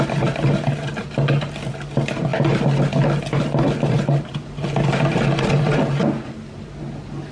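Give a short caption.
Wire whisk beating flour into cake batter in a plastic bowl.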